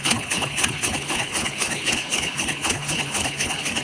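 Small boat engine idling: a steady low hum with a fast, even clatter.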